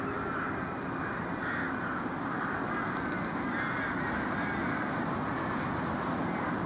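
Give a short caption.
Crows cawing repeatedly over a loud, steady rushing background noise.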